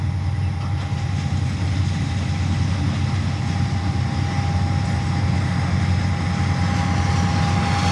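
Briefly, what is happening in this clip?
Diesel locomotive hauling a freight train of oil tank wagons, approaching and coming alongside: a steady low engine drone with a steady whine above it, growing louder.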